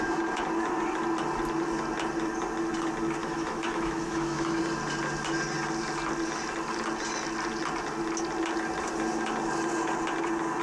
Tallinn, Baltijaam drainpipe - Tallinn, Baltijaam drainpipe (recorded w/ kessu karu)
hidden sounds, water drips and a station announcement amplified by a station gutter drainpipe at Tallinns main train station.
Tallinn, Estonia, 20 April 2011